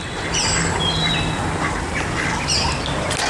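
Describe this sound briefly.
Ducks quacking now and then on a pond, over a steady low rumble.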